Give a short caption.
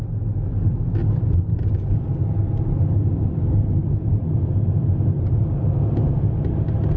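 Road noise inside a moving car's cabin: a steady low rumble of engine and tyres.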